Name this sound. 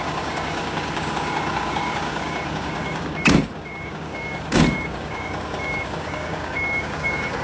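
reversing alarm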